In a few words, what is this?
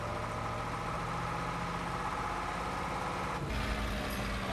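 truck engine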